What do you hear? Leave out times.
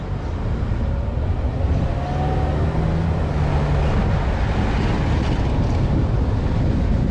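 Car driving slowly through town streets: a steady low rumble of engine and tyres with some wind on the microphone.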